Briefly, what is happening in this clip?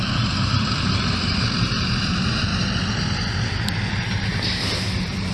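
A motor vehicle driving past, a steady engine and road rumble over a broad hiss.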